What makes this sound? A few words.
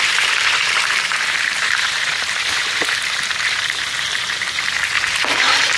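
deep frying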